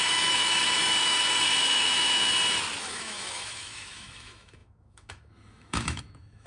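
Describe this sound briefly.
Corded electric drill boring into the steel bearing retaining ring on a rear axle shaft.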